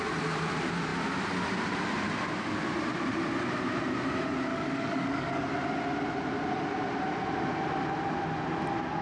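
Alstom NS-16 rubber-tyred metro train pulling out of the station. Its traction drive whine rises steadily in pitch as it gathers speed, over a steady running rumble.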